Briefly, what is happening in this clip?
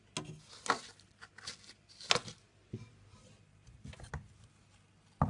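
Hand handling and moving reptile-tank decor over coconut-fibre substrate: irregular rustles, scrapes and several sharp knocks.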